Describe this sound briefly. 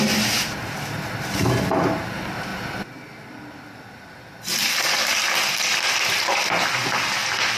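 Sliced red onions deep-frying in hot oil in a pan, sizzling and crackling.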